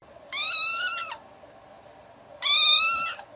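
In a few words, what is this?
kitten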